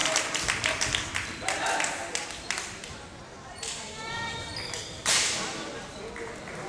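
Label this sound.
team voices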